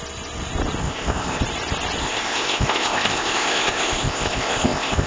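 Outdoor air conditioning condensing unit running with a steady hum; about half a second in, a loud rush of air starts, buffeting the microphone with irregular low thumps.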